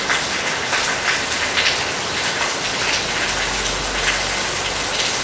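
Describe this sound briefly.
Steady rain: a continuous hiss dotted with many small ticks of drops landing on surfaces.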